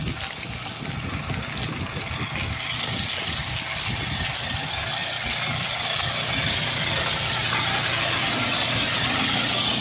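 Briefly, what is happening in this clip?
Polaris firefighting utility ATV running with a steady low engine hum.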